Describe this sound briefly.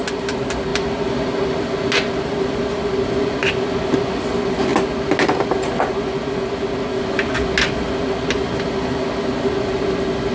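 Hammerstone tapping and striking the edge of a stone biface.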